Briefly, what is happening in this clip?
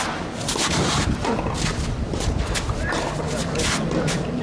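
Tennis ball struck back and forth with rackets in a rally, sharp hits at irregular intervals, with shoes scuffing on the court and voices in the background.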